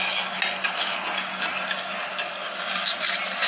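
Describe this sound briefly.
Close-up eating sounds.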